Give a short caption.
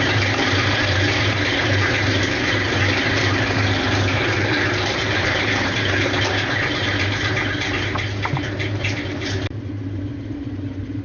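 Euro Prima S 350 herb cutting machine running steadily with a low hum.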